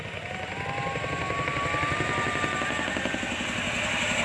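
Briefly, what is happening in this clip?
Boeing CH-47 Chinook tandem-rotor helicopter flying low past.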